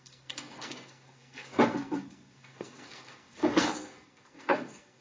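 Heavy steel parts of an excavator boom hydraulic cylinder knocking and clanking together as the rebuilt piston rod is lined up with the cylinder barrel. There are three loud knocks, at about two, four and five seconds in, with lighter ticks between them. Under them runs a steady low hum that stops a little past halfway.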